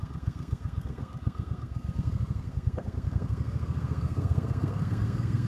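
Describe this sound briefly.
2005 Suzuki Boulevard C50's 805cc V-twin engine under way.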